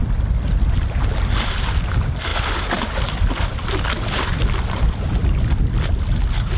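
Wind on the microphone: a steady low rumble with an uneven hiss over it.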